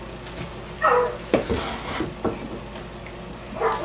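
A dog in another room gives a short yelp, falling in pitch, about a second in, and another brief call near the end: she is alerting on what she takes for a mouse. A few light knocks sound between the calls.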